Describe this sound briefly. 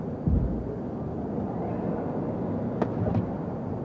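Badminton rally: a string of sharp cracks from rackets striking a feather shuttlecock, irregularly spaced and often in close pairs, over the steady murmur of an indoor arena.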